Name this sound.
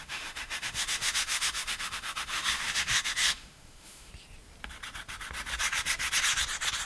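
rubbing on paper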